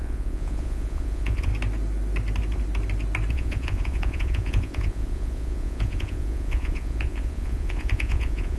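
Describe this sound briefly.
Typing on a computer keyboard: runs of quick keystrokes in several bursts with short pauses between them, over a steady low hum.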